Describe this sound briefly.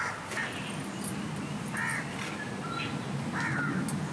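Birds calling outdoors.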